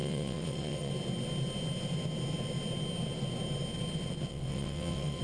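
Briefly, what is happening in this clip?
Light helicopter's engine and rotor noise heard from inside the cockpit: a loud, steady drone with a constant high whine over it.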